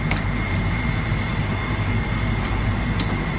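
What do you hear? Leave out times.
Steady mechanical hum over a pan of chicken and carrots simmering in broth, with a few faint clicks.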